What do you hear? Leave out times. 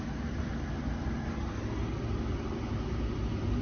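Steady low mechanical hum and rumble, with a few even hum tones and no clear starts or stops.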